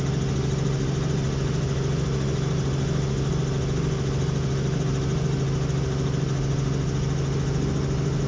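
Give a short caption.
Helicopter in flight: the steady drone of its engine and rotors, with a strong low hum and higher tones held level throughout.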